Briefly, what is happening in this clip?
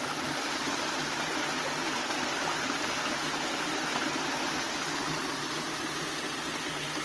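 Water rushing and splashing as it drops over a small step in a concrete irrigation channel, a steady, even rushing sound.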